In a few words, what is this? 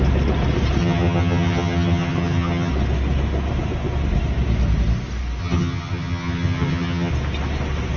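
bulldozer engine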